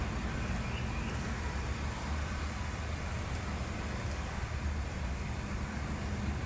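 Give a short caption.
Road traffic noise.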